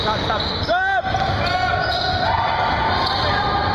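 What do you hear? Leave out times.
Indoor basketball game on a hardwood gym floor: a ball dribbling and players talking and calling out, echoing in the large hall.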